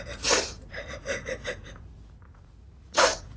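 A woman crying: a run of short, shaky sobbing breaths for about two seconds, a pause, then one loud sharp breath near the end.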